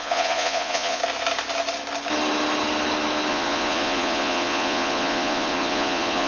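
Countertop blender crushing ice: a rough, uneven grind as the ice chunks break up, which about two seconds in settles into a steady, slightly higher whine as the ice turns to snow, then cuts off.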